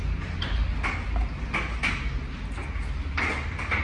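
A plastic syringe and gear-oil bottle being handled while the ATV gearbox is topped up with oil: a run of short, irregular rustling and scraping noises, about two a second, over a low steady hum.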